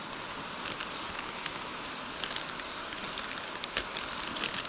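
Steady rush of a mountain stream, with scattered crinkling crackles from a foil pouch of instant cappuccino powder being handled and opened.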